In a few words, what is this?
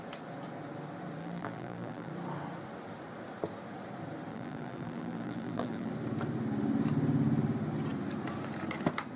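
vehicle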